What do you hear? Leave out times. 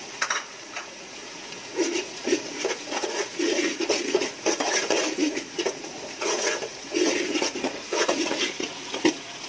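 A steel spatula stirs and scrapes around a steel pot in which spice powder and herbs are frying in oil and butter, over a steady sizzle.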